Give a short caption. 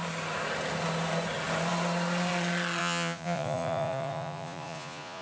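Rally car on a gravel stage passing close at speed.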